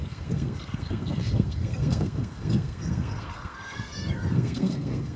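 Percheron draft horse team pulling a forecart over grass: hoofbeats and cart and harness rattle over a steady low rumble, with one short high call that rises and falls about three and a half seconds in.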